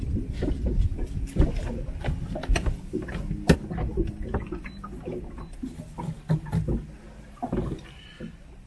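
Irregular clicks, knocks and rustles of spinning tackle being handled in a PVC inflatable boat, over a low rumble, growing quieter towards the end.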